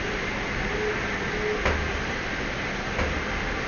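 Steady outdoor city background hum, with two faint clicks about two and three seconds in.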